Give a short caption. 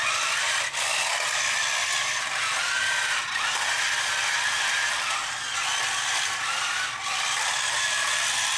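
Sharper Image X-Treme Vortex RC stunt vehicle driving on a tile floor: the steady high whir of its small electric wheel motors and plastic gears, broken now and then by short clacks and knocks as it tumbles and hits the baseboard.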